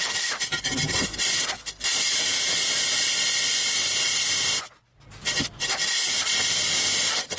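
Drill turning a diamond core bit, grinding through clinker brick. It runs in short bursts at first, then steadily for about three seconds, stops briefly, and grinds on again for about two seconds.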